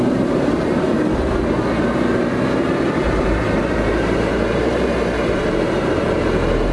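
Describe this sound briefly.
Audi A1 1.4 TFSI twincharged four-cylinder petrol engine, stage 1 remapped and breathing through the stock exhaust, running on a dyno.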